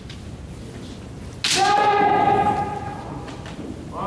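Bamboo shinai clacking faintly, then about one and a half seconds in a sharp strike followed by a long drawn-out kiai shout from a kendo fighter that fades over a second and a half. This is the sound of a hiki-dō, a body cut struck while stepping back, scored as a point.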